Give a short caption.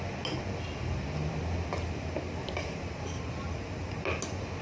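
Small handling sounds at a table.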